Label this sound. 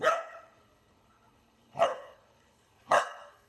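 dog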